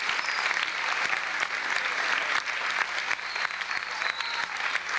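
Theatre audience applauding: dense, steady clapping for the dancers' curtain-call bows.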